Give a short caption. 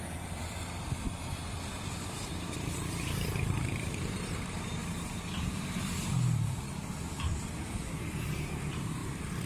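Caterpillar D6R bulldozer's diesel engine running steadily, with a few sharp clanks.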